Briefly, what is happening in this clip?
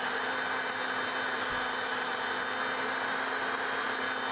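Panasonic electric blender motor chopping garlic and shallots in its jar.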